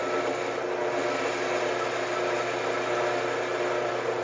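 Drill press running with a Forstner bit boring into a block of wood: a steady motor hum under the rasping of the cut.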